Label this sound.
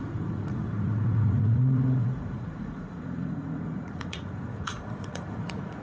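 lipstick tube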